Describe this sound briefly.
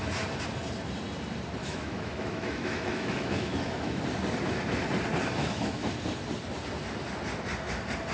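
Freight train of multilevel autorack cars rolling steadily past, steel wheels rumbling and clicking over the rail joints.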